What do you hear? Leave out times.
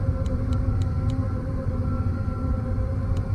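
Steady low mechanical drone with a constant hum, under the clicking of a conventional fishing reel being worked during a fish fight.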